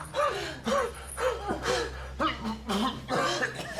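A person coughing and gasping in a quick series of short, strained bursts, about two a second, as if out of breath after a violent struggle.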